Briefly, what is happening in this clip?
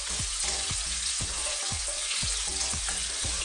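Chopped onion, garlic and chili sautéing in hot oil in a frying pan, sizzling steadily, while a wooden spatula stirs and scrapes through them.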